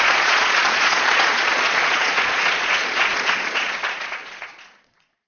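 Large audience applauding in an auditorium, dense steady clapping that fades out about four and a half seconds in.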